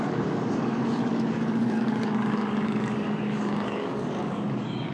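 NASCAR stock cars' V8 engines running on the track in a steady, loud drone that swells about two seconds in and slowly drops in pitch as the cars go by.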